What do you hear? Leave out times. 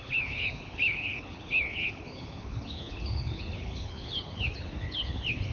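Small birds chirping steadily.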